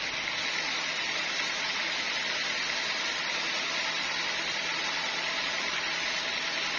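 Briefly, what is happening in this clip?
Log band saw mill running and sawing through teak logs, a steady, loud mechanical noise with no pauses.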